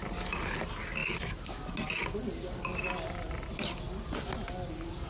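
Metal spoon stirring a sauce in a ceramic bowl, clinking and scraping against the bowl's side several times at uneven intervals. Insects chirr steadily in the background.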